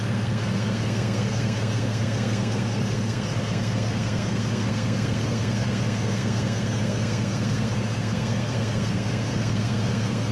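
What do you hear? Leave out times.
Truck engine idling steadily, an even low hum with a fine rapid pulse that does not change.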